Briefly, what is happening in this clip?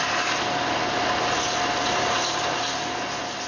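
Small bench belt sander running with a steady motor hum, the knife's wooden handle pressed to the belt in several passes that add a gritty hiss.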